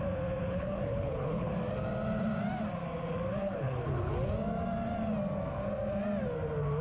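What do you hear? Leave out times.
Brushless motors and 5-inch propellers of an FPV quadcopter heard from on board: a steady whine that dips and rises in pitch with the throttle, over a constant rush of air.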